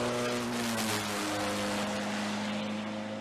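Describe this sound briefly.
Rally car engine on a gravel stage.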